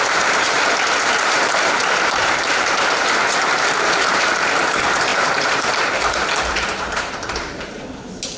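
Large audience applauding in an auditorium, full at first and dying away over the last few seconds. A single sharp knock comes near the end.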